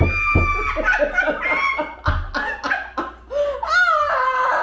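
Two women laughing hard, with three dull thumps in the first two and a half seconds.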